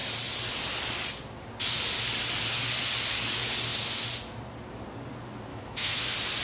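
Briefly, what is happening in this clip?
Husky compressed-air spray gun spraying white vinyl primer onto an oak cabinet door.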